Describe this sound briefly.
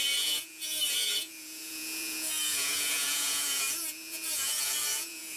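Handheld high-speed rotary tool grinding the edge of an aluminium air-cleaner pan: a steady motor whine with a hiss from the bit on the metal, the pitch sagging at times under load. It is lifted off briefly several times.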